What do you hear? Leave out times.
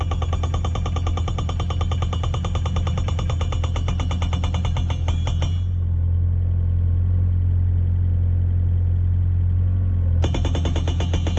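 Yanmar mini excavator's engine running steadily while its modified hydraulic rock breaker hammers a fence post into the ground in rapid blows. The hammering comes in three runs.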